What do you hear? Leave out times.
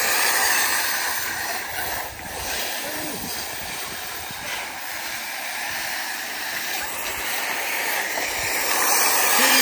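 Arrma Typhon 6S electric RC buggies racing on a loose dirt track: motors whirring and tyres scrabbling through the dirt.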